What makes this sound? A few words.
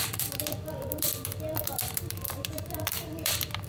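fire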